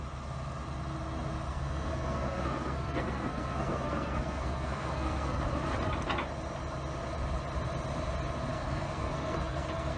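Heavy vehicle engine running steadily at low speed, a constant low hum.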